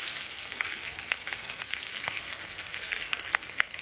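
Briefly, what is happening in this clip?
Bacon-wrapped food sizzling steadily in a cast-iron skillet on a twig stove.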